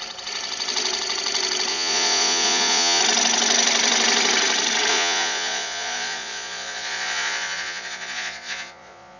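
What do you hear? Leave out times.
Bowl gouge cutting elm on a spinning wood lathe: a scraping hiss of shavings in four passes, each stopping abruptly, the last softer and longer. The lathe's faint motor hum is left in the pauses.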